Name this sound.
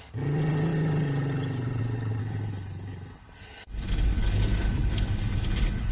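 dog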